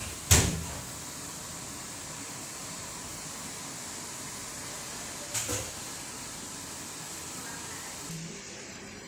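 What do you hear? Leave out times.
Steady hiss throughout, with a few short knocks and clatters.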